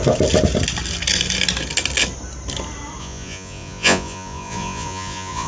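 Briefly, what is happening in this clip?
Firewood sticks knocking and clattering together as they are laid into a brick-and-stone hearth.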